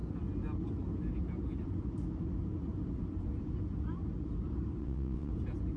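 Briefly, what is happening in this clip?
Airbus A320 cabin noise on final approach: a steady low rumble of jet engines and airflow, heard from a window seat over the wing.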